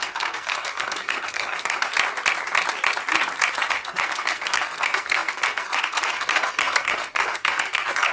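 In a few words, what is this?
audience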